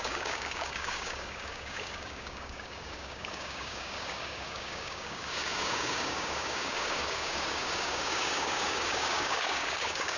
萊萊地質區, Gongliao District - waves and Rocks
Rocks and waves, Very hot weather, Traffic Sound
Zoom H6 MS+ Rode NT4
New Taipei City, Taiwan, 29 July 2014, 18:17